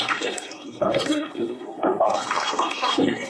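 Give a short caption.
Wooden spoon stirring a thin yogurt and gram-flour kadhi mixture in a steel pot.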